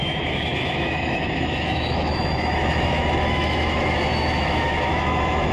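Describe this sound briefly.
Jet engines of a military transport aircraft running steadily as it taxis, a dense rush with high whines that climb slowly in pitch.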